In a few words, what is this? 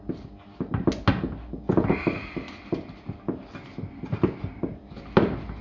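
plastic bag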